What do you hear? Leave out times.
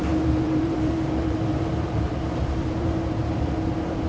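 Steady drone of the tug's engines and drives heard inside the wheelhouse, a low rumble with an even hum running through it.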